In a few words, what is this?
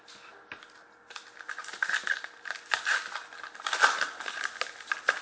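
card wrapper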